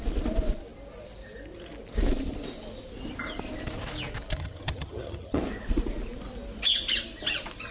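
Rose-ringed parakeet wings flapping in short bursts, about half a second in, about two seconds in and about six seconds in. A quick cluster of short, sharp high-pitched sounds comes about seven seconds in.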